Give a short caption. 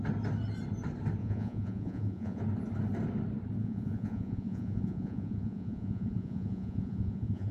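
Demolition excavator's diesel engine running steadily.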